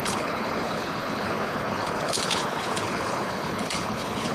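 Steady rush of running creek water over rocks, with a few short clicks and scrapes from handling, one about two seconds in.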